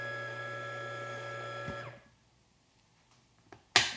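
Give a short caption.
Option-O Lagom P100 98 mm flat-burr coffee grinder's motor running with a steady whine.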